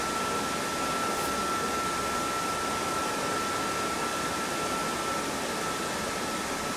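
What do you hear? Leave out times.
Steady machine-fan noise.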